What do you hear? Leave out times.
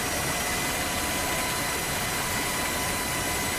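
Coast Guard rescue helicopter's turbine engines running steadily.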